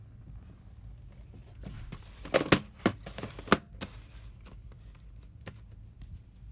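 A short flurry of knocks and clicks about one and a half to three and a half seconds in, the loudest two close together and another about a second later, over a low steady hum.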